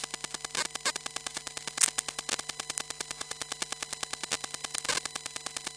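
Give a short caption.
Electromagnetic emissions from a wifi router, picked up by a telephone pickup coil: steady electrical tones under buzzing static.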